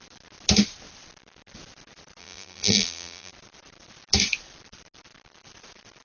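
Three faint computer mouse-button clicks: one about half a second in, one about two seconds later and a third a second and a half after that. Each is a quick press-and-release tick.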